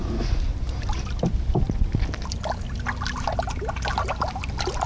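Shallow water splashing and sloshing in irregular sharp strokes as a fish thrashes inside a bamboo polo basket trap held down in the water.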